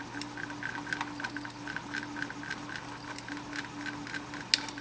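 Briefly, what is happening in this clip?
MendelMax Pro 3D printer's stepper motors driving the print head through short, detailed moves: a faint hum that breaks into short stretches with brief gaps, over a rapid run of light ticks.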